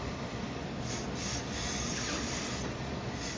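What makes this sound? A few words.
steam iron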